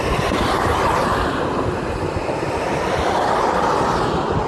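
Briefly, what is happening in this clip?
Traffic passing close by in swells of tyre and engine noise that rise and fade several times.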